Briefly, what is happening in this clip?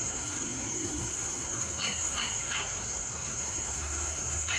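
Steady high-pitched insect chorus.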